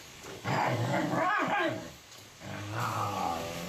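Female dog growling and barking in two outbursts, confronting a monkey: a higher, wavering one, then a lower, longer growl about two and a half seconds in.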